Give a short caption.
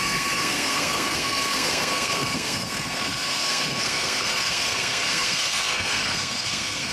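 The four D-18T turbofan engines of an Antonov An-124-100 whining steadily as the freighter taxis past.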